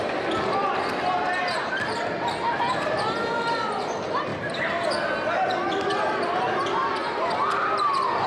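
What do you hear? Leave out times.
Basketball dribbled on a hardwood gym floor during live play, under a steady din of crowd voices and shouts echoing in the gym.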